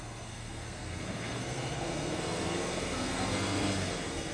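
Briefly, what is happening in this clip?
Subaru Legacy 2.0GT spec B's turbocharged EJ20 flat-four being started: a warning chime and a few clicks.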